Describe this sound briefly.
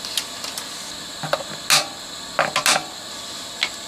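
Scattered clicks and knocks of tools and a circuit board being handled while old capacitors are changed, over a steady faint hiss.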